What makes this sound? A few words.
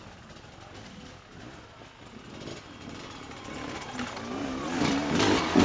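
dirt bike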